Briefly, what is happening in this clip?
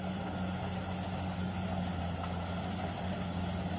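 Corn combine harvester's engine running steadily while it cuts its way along the corn rows. The steady hum grows louder as the machine comes closer.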